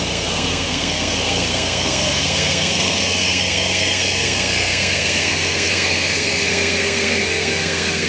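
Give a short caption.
Kubota L5018 tractor's diesel engine running steadily as it pulls a rotary tiller through a wet rice paddy.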